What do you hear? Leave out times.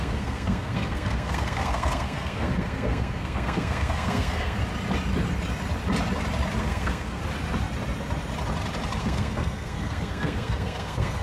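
Train of coaches pulling out behind a Class 37 diesel locomotive: a steady low rumble from its English Electric V12 engine, with wheels clicking and knocking over the rail joints, slowly fading.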